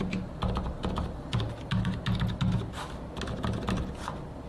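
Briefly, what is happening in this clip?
Continuous typing on a Mars Pro Shooting Star mechanical keyboard fitted with fully lubricated silent red switches and PPS keycaps: a dense, unbroken stream of keystrokes.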